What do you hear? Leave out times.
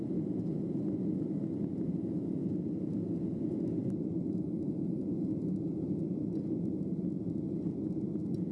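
Boeing 737-800 cabin noise heard from a window seat during the climb after takeoff: a steady, deep drone from the CFM56-7B turbofan engines and the air rushing past the fuselage.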